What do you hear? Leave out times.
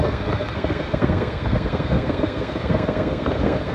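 Heritage steam-hauled train running along the track, heard from an open carriage window: a steady rumble of wheels on rails with wind buffeting the microphone.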